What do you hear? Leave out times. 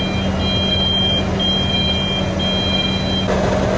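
Steady drone of idling heavy engines from tree-service machinery, with a constant low hum.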